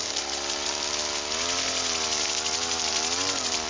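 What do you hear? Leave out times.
Two-stroke gas string trimmer running, its engine revving up and falling back over and over.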